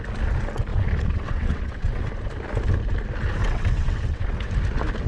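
Mountain bike descending a dirt trail: wind buffeting the microphone in a heavy low rumble, with tyres on dirt and frequent sharp clicks and rattles from the bike over the rough ground.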